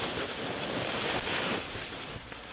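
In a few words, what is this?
sleeping bag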